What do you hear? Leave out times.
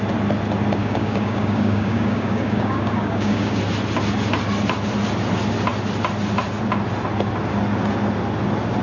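Steady low machine hum of a busy pizzeria kitchen.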